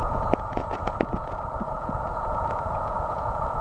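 Outdoor ambience: a steady midrange hum with a rumble of wind on the microphone, and a few light clicks in the first second and a half.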